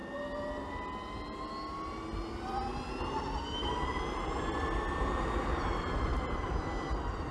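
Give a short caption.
BMW CE 04 electric scooter's motor whining under acceleration.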